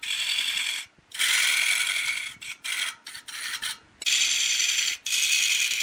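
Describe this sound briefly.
Turning tool cutting into wood spinning on a lathe: a continuous scraping hiss with steady high ringing tones, broken by many short breaks.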